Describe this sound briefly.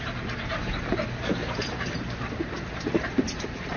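Five-month-old puppies wrestling in play: panting.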